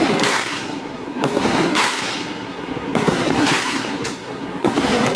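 A 1.2-inch, 138-shot consumer fireworks cake firing. There are four sharp shot reports about a second and a half apart, each followed by a hissing rush as the tailed shot rises and breaks.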